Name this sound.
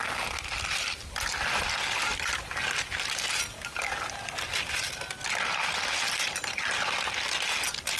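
snail shells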